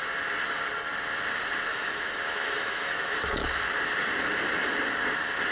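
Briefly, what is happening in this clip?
Suzuki Let's 4 50 cc scooter's four-stroke engine pulling away from a stop, its tone rising slowly as the scooter gathers speed, with wind and road noise building.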